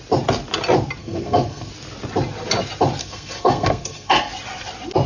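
Wooden chopsticks knocking and scraping against a nonstick frying pan while stirring minced garlic in hot oil: irregular sharp clicks, about two or three a second.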